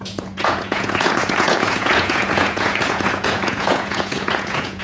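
Small audience applauding: the clapping starts about half a second in, holds through the middle and dies away near the end.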